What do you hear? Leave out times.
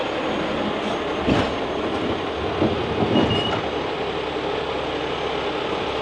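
A 50-ton rotator tow truck's engine and lifting gear running steadily under load as it winches a rolled-over box truck upright, with a steady hum.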